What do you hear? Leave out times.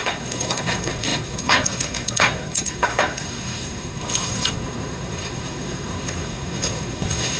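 Charcoal fire crackling under and on top of an aluminium mess tin, with irregular sharp ticks and pops scattered through, in clusters at times.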